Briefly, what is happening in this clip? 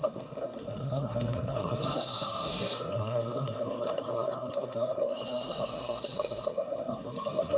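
Scuba regulator breathing heard underwater.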